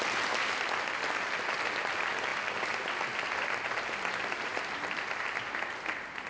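A large audience applauding, a dense steady clatter of many hands clapping that dies away over the last second or two.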